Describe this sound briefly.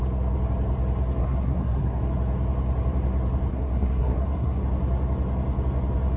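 Semi-truck engine and road noise heard inside the cab while cruising on a highway: a steady low drone that holds even throughout.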